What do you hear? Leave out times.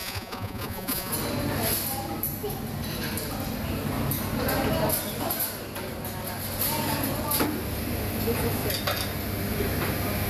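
Busy restaurant din: background chatter with dishes and cutlery clinking over a steady low hum.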